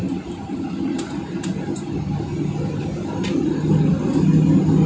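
Boeing 737-900ER cabin noise while taxiing: the steady low rumble of its CFM56 engines heard from inside the cabin, growing louder from about four seconds in, with a few faint clicks.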